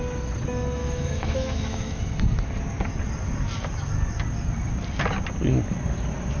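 Steady high-pitched insect chirring runs throughout, with a few sharp clicks and a low bump near the end from a hand working up under the vehicle.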